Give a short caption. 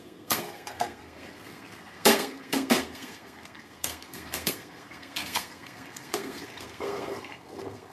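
Aluminium pot lid and a metal spoon clanking and scraping against a large aluminium cooking pot as the lid is lifted off and the rice stirred. It comes as a series of sharp metallic knocks.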